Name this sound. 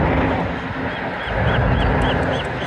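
birds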